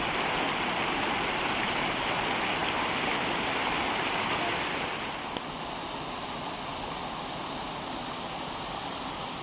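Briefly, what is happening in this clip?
Rushing water of a small stream and waterfall pouring over rocks, a steady wash of noise.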